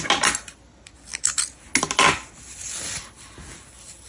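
Scissors snipping and clicking as the crochet yarn is cut: a handful of short sharp clicks, the loudest a little over two seconds in, followed by a soft rustle.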